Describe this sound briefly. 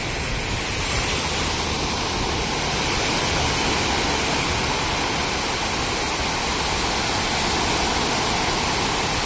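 Steady rush of surf breaking on a sandy beach.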